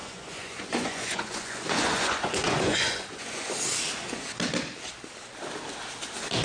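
Judo throws and falls on padded mats: several thuds of bodies hitting the mat, with the rustle and scuff of heavy judo gi cloth and bare feet between them.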